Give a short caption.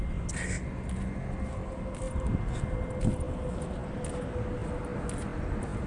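Steady low rumbling outdoor noise.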